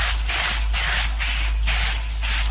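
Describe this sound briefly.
Edible-nest swiftlet colony calls, a 'suara inap' roosting-call recording played to draw swiftlets into a bird house.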